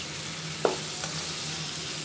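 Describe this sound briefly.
Prawns sizzling steadily as they shallow-fry in hot oil in a non-stick pan while being turned over.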